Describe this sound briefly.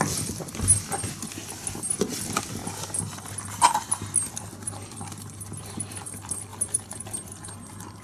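Labradoodle eating soft, sausage-like meat dog food from a stainless-steel-lined bowl: quick, irregular chewing, licking and smacking.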